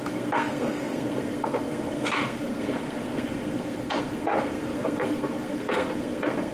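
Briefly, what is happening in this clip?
Scattered sharp clicks and knocks of a screwdriver and hands against the plastic housing of a Hach TU5 turbidimeter while its mounting screws are tightened.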